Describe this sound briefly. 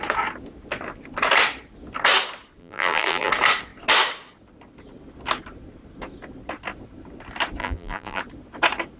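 Plastic clicks and clacks of toy Nerf blasters being handled and worked.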